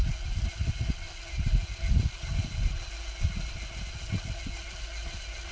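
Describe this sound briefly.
Homemade electric Krot cultivator, its motor run through a frequency inverter, tilling ploughed ground with rotary tines: a steady electric whine with several tones over a low churning rumble, slowly growing louder as it approaches.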